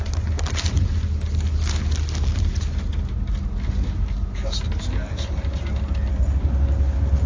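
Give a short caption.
Steady low rumble of a moving vehicle heard from inside, with knocks and rustles from a phone being handled and carried.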